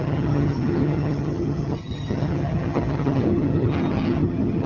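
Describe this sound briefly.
Passenger coaches of an express train rolling past close by, the wheels rumbling and clattering over the rails and the crossing, with a few brief high wheel squeaks.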